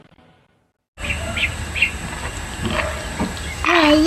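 About a second of silence, then a few short, high bird chirps over a faint, steady outdoor background with a thin high-pitched whine.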